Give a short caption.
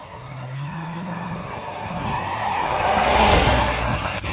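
Jeep Grand Cherokee engine accelerating hard through the gears, its pitch climbing and dropping back at each shift, across several edited shots.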